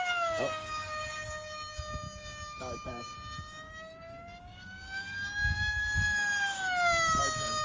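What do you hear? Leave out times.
An FMS Flash 850mm electric pusher-prop jet in flight: its motor and propeller whine.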